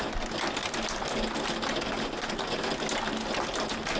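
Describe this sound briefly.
Hail falling on a hard surface: a dense, steady patter of sharp ticks, with louder single hits scattered among them.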